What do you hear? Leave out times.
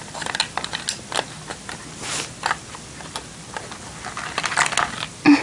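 Plastic toys being handled and shuffled on carpet: scattered small clicks, taps and rustles.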